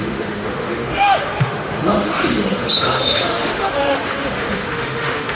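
Football players shouting to each other on an outdoor pitch, with two sharp thuds of the ball being struck, about a third of half a second in and about one and a half seconds in.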